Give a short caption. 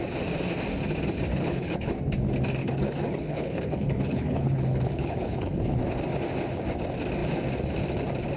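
Car engine heard from inside the cabin, driven hard along a stage road, the revs climbing and dropping repeatedly through gear changes and corners.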